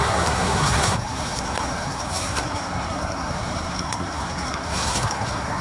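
Footsteps and rustling through thick brush for about the first second, then a high, steady insect trill with two sharp clicks, like twigs snapping underfoot.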